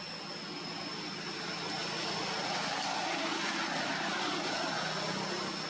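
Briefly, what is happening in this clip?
Outdoor background noise: a steady high-pitched whine throughout.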